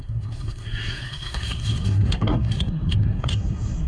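Light clicks and taps of a metal cigar lighter socket being worked in its plastic bracket, with a screwdriver pushed into the socket near the end, over a steady low background rumble.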